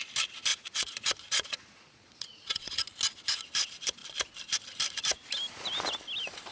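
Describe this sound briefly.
A hand tool scraping and shaving wood in quick, irregular strokes.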